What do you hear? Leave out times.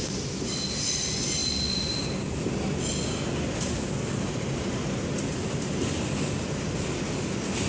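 R142 subway train running through a tunnel, heard from inside the car as a loud, steady rumble.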